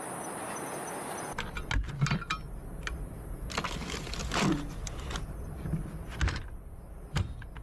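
Crickets chirping for the first second and a half, then handling noises as a portable car fridge's lid is lifted and a plastic food container is taken out: sharp clicks and knocks, the loudest about two seconds in and twice near the end, with some rustling in between.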